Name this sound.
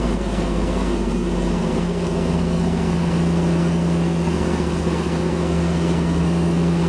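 car engine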